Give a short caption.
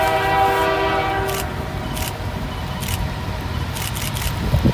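Distant horn of a GE C44-9W diesel freight locomotive.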